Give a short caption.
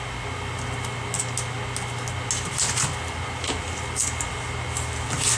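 Light, irregular clicks and taps of plastic and metal as hands handle a replacement laptop LED screen panel and line up its ribbon-cable connector, over a steady low hum.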